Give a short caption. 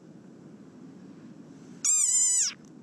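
Desert rain frog giving three high, squeaky-toy-like calls.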